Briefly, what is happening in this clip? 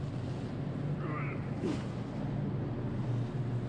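Produce being moved on a hand truck across a concrete floor: rattling, knocks and rustling of handling.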